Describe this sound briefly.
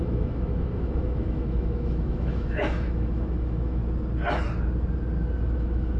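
Sotetsu 21000 series electric train running slowly along an underground station platform, heard from inside the front of the train as a steady low rumble.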